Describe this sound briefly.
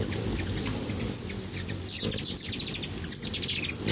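Hummingbirds squabbling at a feeder: several bursts of high, rapid squeaky chips and chatter.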